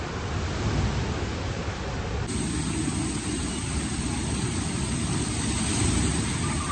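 Water rushing and splashing at a splash-pad play structure, where spray jets arc and a large tipping bucket pours out. It is a steady rush of falling water that cuts off suddenly near the end.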